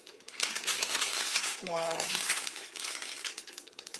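Clear plastic bouquet wrapping crinkling and crackling as the wrapped flowers are handled and turned, in quick irregular crackles, with a short spoken "Wow" about halfway through.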